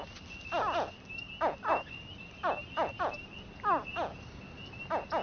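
American alligator hatchlings calling from the nest: repeated short chirps that fall steeply in pitch, often in quick pairs, about once a second. A steady high trill runs behind them.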